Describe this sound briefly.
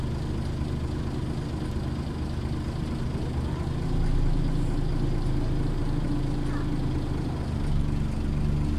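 Scania OmniLink CL94UA articulated city bus heard from inside: the engine idles.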